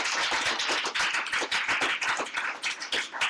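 Audience applauding, a dense patter of many hands that thins to scattered claps near the end.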